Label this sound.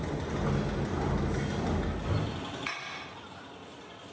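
hammer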